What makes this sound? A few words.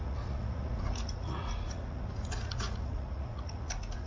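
hand tools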